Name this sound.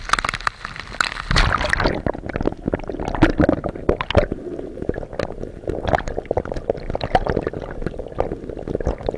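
water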